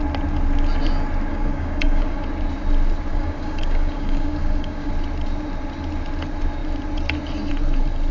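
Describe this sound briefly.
A car driving on a city road, heard from inside the cabin: a steady low rumble of engine and tyres under a constant drone.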